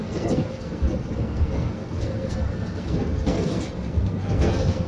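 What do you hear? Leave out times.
Scania coach heard from inside the cabin while driving: steady engine hum and road noise.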